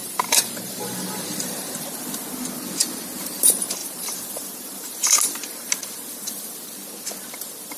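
Handling clicks and knocks as the side sprocket cover of a GoodLuck GL4500C chainsaw is taken off. There are a few sharp separate knocks, the loudest about four and a half seconds in, over faint rustling handling noise.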